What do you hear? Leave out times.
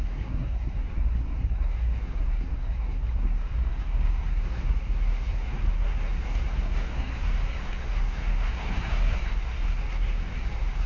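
Wind buffeting the microphone with a steady low rumble, over choppy harbour water washing against concrete breakwater blocks.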